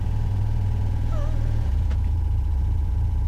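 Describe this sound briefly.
Perlisten D215S subwoofer playing a film's deep bass build-up.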